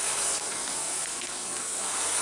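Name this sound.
rowing machine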